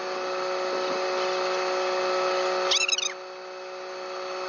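A steady mechanical hum holding several even tones, with two short high squeaky calls, one about two and a half seconds in and a shorter one near the end.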